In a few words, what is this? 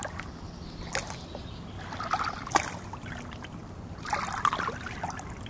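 lapping water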